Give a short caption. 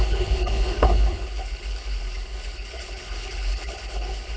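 Wind buffeting the camera microphone and water rushing past the hulls of a Hurricane 5.9 Sport catamaran sailing at speed, with steady tones running underneath.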